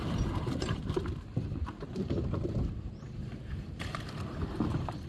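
Wet concrete being tipped by hand from buckets into a staircase form and worked in, with irregular slaps, scrapes and knocks.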